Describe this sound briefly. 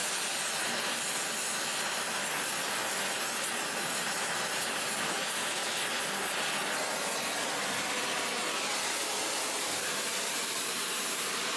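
Oxy-fuel torch flame hissing steadily during bronze brazing, a brazing rod being fed into the flame to build up bronze.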